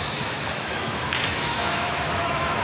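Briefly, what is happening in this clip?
Basketball game sound in a gym: a steady din of play and crowd voices.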